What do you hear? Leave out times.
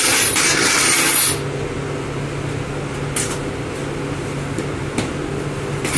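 Bakery work sounds: scattered knocks and clatter of tools over a steady machine hum.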